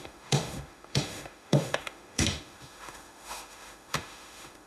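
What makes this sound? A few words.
rolling pin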